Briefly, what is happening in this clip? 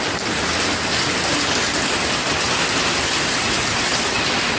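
Rain falling steadily, a continuous even patter of drops that does not let up.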